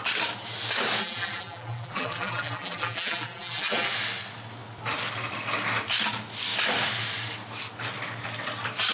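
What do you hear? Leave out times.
Vertical form-fill-seal sugar packing machine running.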